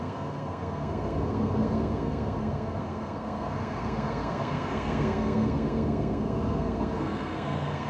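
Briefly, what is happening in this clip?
Ambient drone soundtrack.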